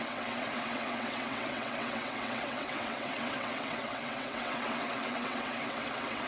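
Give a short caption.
Metal-cutting band saw running, its blade cutting through a metal bar.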